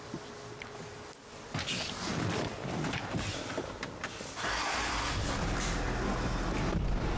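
A few clicks and rustles inside the cabin of a Land Rover Discovery, then its engine is started about four and a half seconds in and catches. It settles into a steady low idle heard from the driver's seat.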